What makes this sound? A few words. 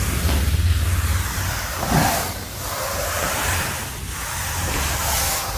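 blackboard duster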